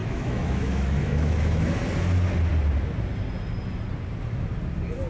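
LRT Line 1 fourth-generation light rail train pulling out of the elevated station on the viaduct overhead: a low rumble and hum that swells about one and a half to two and a half seconds in and eases off toward the end, over street noise.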